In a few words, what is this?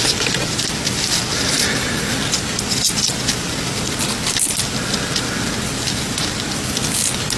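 clicking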